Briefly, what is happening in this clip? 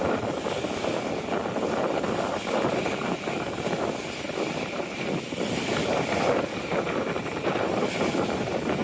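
Steady wind buffeting the microphone, with choppy lake water lapping against the shore.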